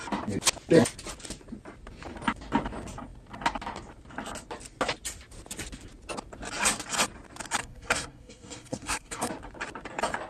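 A plastic motorcycle windscreen, held by two T25 Torx bolts, being unbolted and lifted off by hand: scattered light clicks, taps and rustles.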